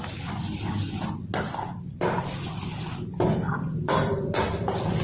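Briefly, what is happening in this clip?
Steel spoon stirring thick semolina batter in a stainless steel bowl: a steady wet scraping, with about ten sharp clinks as the spoon strikes the bowl's side.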